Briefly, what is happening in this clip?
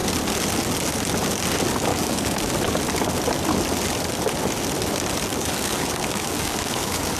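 Steady hiss of a snowstorm, wind and falling snow, with small scattered ticks and rustles from paracord being pulled and tied around a boot.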